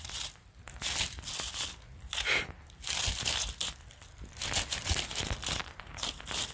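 Dry fallen leaves and twigs crackling and rustling underfoot in short, irregular bursts.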